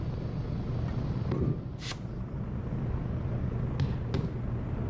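Sharp metal clanks of tire tools striking the steel rim of a tractor tire: one about one and a half seconds in and two close together near four seconds, with a brief hiss just after the first. Under them runs a steady low hum.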